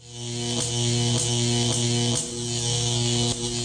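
Electrical hum and buzz of a neon sign: a steady low hum with a hissing buzz over it, broken by a few brief crackles like the tubes flickering. It fades in quickly at the start.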